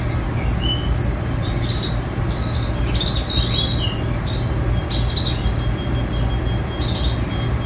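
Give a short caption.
Young male Russian canaries singing: a continual run of varied chirps and trills, with a few held whistled notes, over a steady low hum.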